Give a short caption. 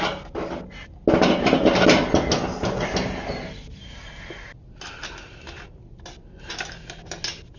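Metal clinks and clattering as a go-kart wheel is handled and worked onto its three hub bolts.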